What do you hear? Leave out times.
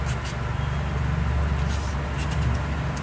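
Kitchen knife scraping a carrot in a few short strokes, over a steady low hum.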